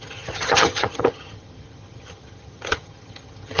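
Sheet of patterned scrapbook paper being handled and lifted by hand: a quick cluster of crisp paper rustles and crackles about a second in, then a few isolated light clicks of the paper against the album page.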